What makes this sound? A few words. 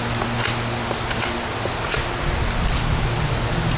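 knife on wood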